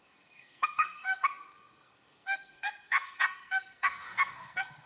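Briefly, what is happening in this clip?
Wild turkeys calling in repeated bouts.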